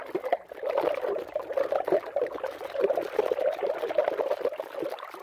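Floodwater running and gurgling steadily, a dense bubbling trickle with many small splashes.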